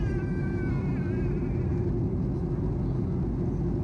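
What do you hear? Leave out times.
Steady cabin roar inside a Boeing 737-800 on approach: its CFM56-7B engines and the airflow, heard from a window seat over the wing.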